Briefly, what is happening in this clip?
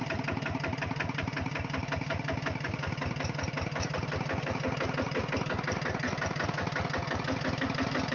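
Kubota two-wheel walking tractor's single-cylinder diesel engine chugging steadily as it pulls a loaded straw trailer, each firing stroke heard as an even, rapid beat.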